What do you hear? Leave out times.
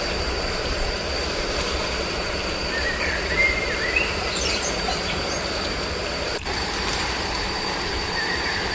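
Forest ambience.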